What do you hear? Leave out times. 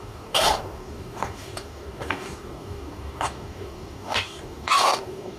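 Kitchen knife cutting broccoli stems on a plastic cutting board: irregular knocks of the blade on the board and a few short crunchy slicing strokes.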